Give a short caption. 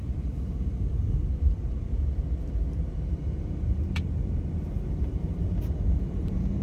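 Car moving along a road, heard from inside the cabin.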